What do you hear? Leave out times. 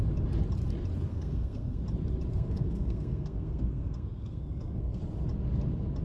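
Steady low rumble of wind and road noise heard from inside a vehicle driving on the highway in gusty high winds, with a faint, even ticking.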